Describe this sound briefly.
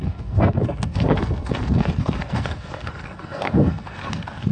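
Running footsteps on grass.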